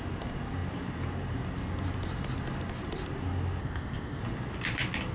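Computer keyboard keys pressed for shortcuts: a few scattered light clicks, then a louder quick cluster of key clicks about four and a half seconds in, over a low steady hum.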